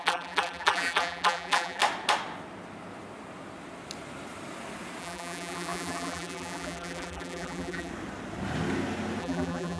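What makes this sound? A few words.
hammer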